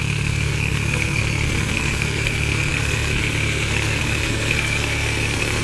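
New Holland 4710 Excel tractor's three-cylinder diesel engine running steadily under load, driving a rotavator through a flooded paddy field, with a steady high whine above the engine note.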